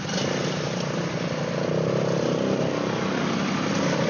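Small ATV (quad bike) engines running while the quads are ridden slowly, the engine sound growing louder about two seconds in.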